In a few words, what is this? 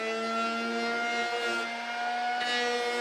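electric planer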